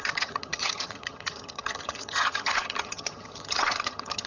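Crinkly wrapper of a 2013 Topps Update baseball card pack being torn open and pulled apart by hand: irregular crackling and rustling, with louder crinkles about two and a half seconds in and again near the end.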